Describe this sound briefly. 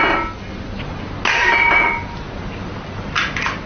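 Spring-powered toy pistol firing plastic pellets at empty metal drink cans. There are about nine sharp snaps and hits, several of them ringing tinnily as a can is struck.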